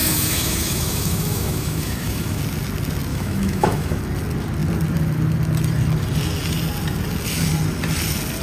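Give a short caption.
Steady sizzling hiss of food cooking.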